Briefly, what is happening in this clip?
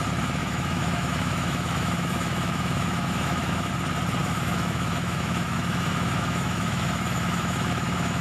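Small engine-driven rice thresher running steadily, a constant engine hum with the threshing drum turning as rice stalks are fed in.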